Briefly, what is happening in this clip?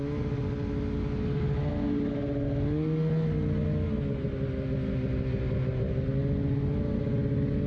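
Ski-Doo snowmobile engine running under throttle through deep snow, heard close up from the sled.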